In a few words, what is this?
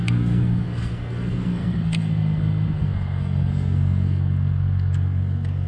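motor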